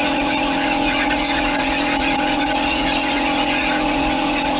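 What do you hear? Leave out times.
Air-fed spray gun spraying upholstery glue: a continuous hiss of compressed air and spray, with steady whistling tones under it.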